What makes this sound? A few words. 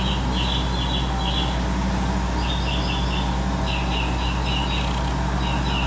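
bird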